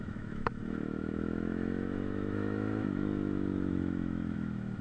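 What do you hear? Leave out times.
Dirt bike engine running as it rides along, the revs repeatedly climbing and dropping with throttle and gear changes.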